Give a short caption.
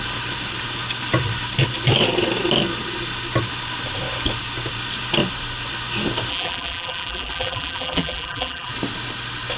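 Scattered clicks and taps of small metal air-rifle parts being handled and fitted by hand.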